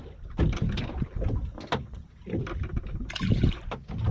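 Small waves slapping and lapping against the hull of a stationary center-console fishing boat, with irregular knocks and wind gusting on the microphone.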